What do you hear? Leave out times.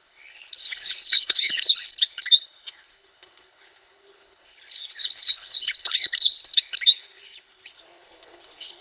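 Rufous-browed wren singing: four bursts of rapid, tumbling high notes.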